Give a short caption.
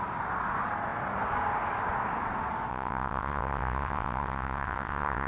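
Highway traffic.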